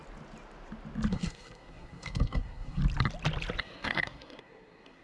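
Water splashing, with knocks and clatters for about three and a half seconds, as a hooked smallmouth bass is brought to hand beside the board.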